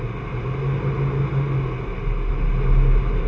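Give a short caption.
Jeep engine running steadily at low revs as it crawls over rocky ground, with a few scattered clicks and knocks of rock under the tyres.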